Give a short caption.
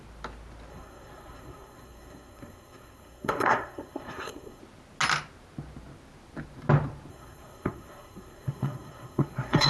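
Scattered clicks and knocks of a screwdriver working the screws out of a converted car alternator's aluminium housing.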